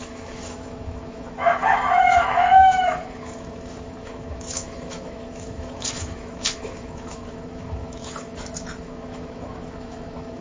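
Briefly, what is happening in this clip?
Chewing and mouth clicks from eating over a steady background hum, with a rooster crowing in the background.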